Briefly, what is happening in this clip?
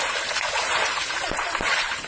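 Feet wading through shallow muddy water, splashing and sloshing in uneven swells.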